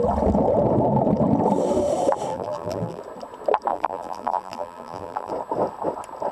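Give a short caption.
Underwater recording.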